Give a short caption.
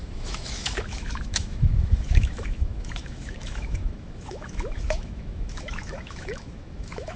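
A popper lure jerked across the water's surface in short pulls, popping and splashing, with brief pauses between the pulls.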